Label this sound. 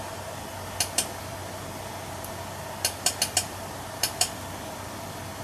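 computer mouse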